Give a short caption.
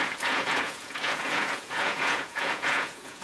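River snails being washed by hand in a basin of water.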